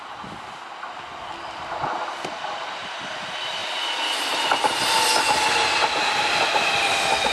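Amsterdam metro train arriving and growing louder as it draws alongside the platform. Its wheels click over the rail joints, and from about halfway through a high whine falls slowly in pitch as the train slows.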